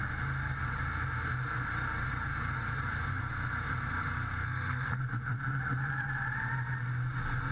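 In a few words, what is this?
race car engine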